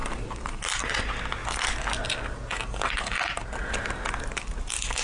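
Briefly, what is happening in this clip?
A cooked Chinese mitten crab (hairy crab) being cracked and pulled apart by hand: a run of irregular sharp cracks and crackles as the shell and legs break.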